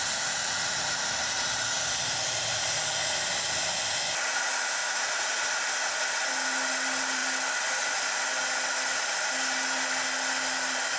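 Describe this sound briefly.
CNC router spindle running steadily with a high-pitched whine while its V-bit engraves lettering into a board, the bit hissing as it cuts.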